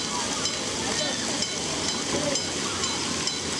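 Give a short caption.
Water spraying and splashing from the fountains and jets of a children's water play structure, a steady hiss, with children's voices calling out over it.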